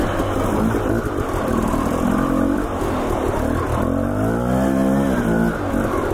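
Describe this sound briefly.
Two-stroke dirt bike engine running at low revs on a trail ride. The revs swell and drop back a few times.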